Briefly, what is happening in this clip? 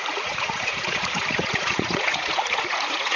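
Water running and trickling through a concrete irrigation canal, with scattered light clicks and knocks as a ring spanner works a bolt on a small steel bracket on the canal wall.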